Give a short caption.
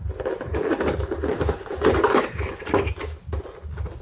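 Rustling and crinkling of a cardboard action-figure box and its packaging being opened by hand.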